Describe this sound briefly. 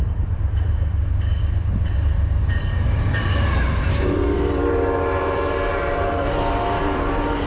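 A train passing close by with a heavy steady rumble.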